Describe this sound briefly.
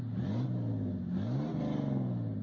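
A car engine revving: three throttle blips, each rising in pitch and falling back to idle.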